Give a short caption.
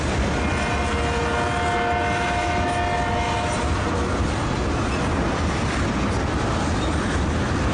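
Oil tank cars of a BNSF freight train rolling past, a steady rumble with the clickety-clack of wheels over the rail joints.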